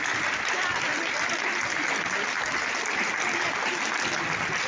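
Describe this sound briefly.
Theatre audience applauding steadily through an opera curtain call.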